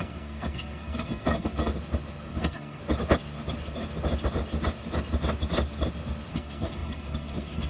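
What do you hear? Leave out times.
Metal clinks and knocks of a large wrench and the furler's stainless end fitting being handled, with rubbing and scraping as the fitting is worked by hand.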